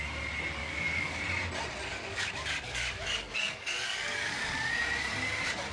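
Motorized toy dump truck driving across a hardwood floor: its small electric motor whines steadily with a slightly wavering pitch over the low rumble of the plastic wheels on the wood. A few clicks about two and a half seconds in.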